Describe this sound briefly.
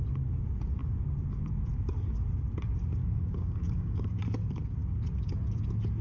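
A loud, steady low rumble, with faint sharp pops of tennis balls being struck by racquets during a rally.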